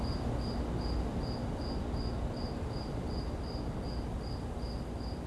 Woodbine Ave, East York, ON, Canada - Crickets, late evening.
Common field crickets, with a brief intervention from a passing aeroplane.
29 August 2022